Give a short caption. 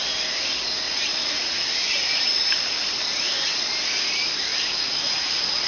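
Late-season tsukutsuku-boshi cicadas (Meimuna opalifera) singing in a chorus from the trees: a steady high tone with many short, repeated chirps over it. The calls sound weak, as they do late in the season.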